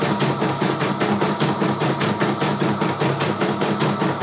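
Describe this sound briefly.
CNY E900 computerized embroidery machine stitching a design, its needle running in rapid, even strokes as the hoop moves the fabric.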